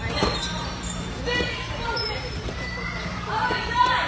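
Children's voices calling out and chattering across a trampoline park, over a steady background hum, with a sharp thump about half a second in from someone landing on a trampoline.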